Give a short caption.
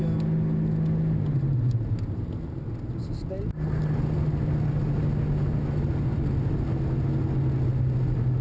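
Citroën Traction Avant 15 Six's straight-six engine under way, its note rising and falling with throttle and gear changes.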